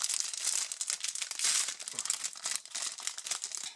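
Thin clear plastic food bag crinkling and rustling continuously as hands pull it open and handle it.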